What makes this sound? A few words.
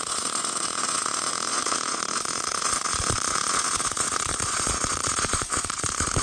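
welder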